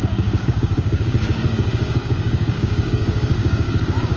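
Engine of a Ranger side-by-side utility vehicle running hard under load as it tows a stuck van through deep mud: a loud, steady, low engine note with rapid pulsing.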